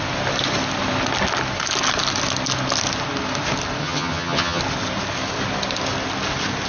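Cardboard box and plastic bag packaging being handled: rustling and crinkling with sharp crackles, busiest between about a half and two and a half seconds in, over a steady low hum.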